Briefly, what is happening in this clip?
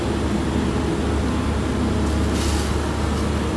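A steady low mechanical hum made of several steady tones.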